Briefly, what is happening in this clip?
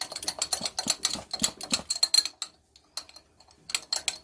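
Milling machine table being moved by hand.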